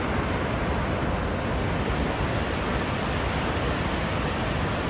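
Steady rushing of a large waterfall, the Upper Falls of the Genesee River, pouring into the gorge.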